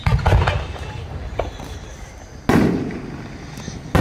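Aerial fireworks shells bursting: a quick cluster of sharp cracks about a quarter second in, then two loud booms about a second and a half apart, each trailing off in echo.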